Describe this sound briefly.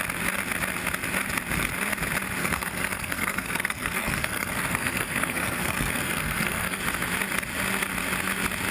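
Inboard hydroplane engine of a 2.5 Liter Stock class race boat running steadily under power, heard from a camera on its deck, with hull, water and wind noise mixed in.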